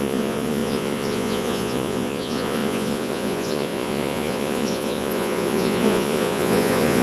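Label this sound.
honeybees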